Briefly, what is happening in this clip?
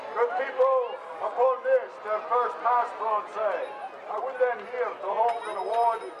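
Joust spectators cheering and shouting, many voices overlapping.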